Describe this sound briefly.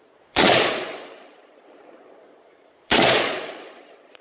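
Rifle gunshots.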